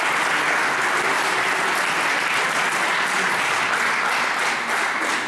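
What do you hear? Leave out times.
A small group of children applauding. The clapping starts suddenly, holds steady.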